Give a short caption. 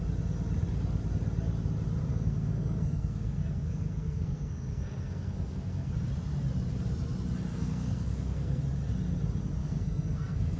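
Diesel engine and drivetrain of a VDL SB200 Wright Pulsar single-decker bus, heard from inside the cabin as the bus drives along: a steady low drone. The bus has a blown exhaust.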